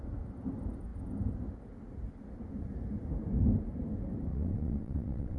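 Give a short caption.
Rolling thunder.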